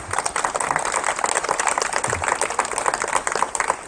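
A small audience clapping: many quick, irregular hand claps that thicken after the first moment and thin out near the end.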